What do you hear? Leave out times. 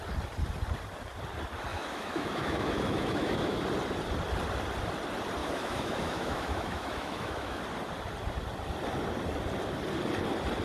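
Sea surf washing against the rocks below.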